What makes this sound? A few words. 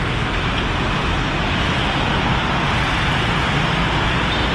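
street traffic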